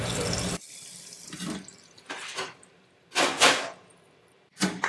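Hot oil bubbling and sizzling in a Henny Penny Evolution Elite open fryer as the wire basket is lifted out at the end of the frying program; the sizzle cuts off abruptly under a second in. After it come a few short knocks and rustles of handling, the loudest two close together about three and a half seconds in.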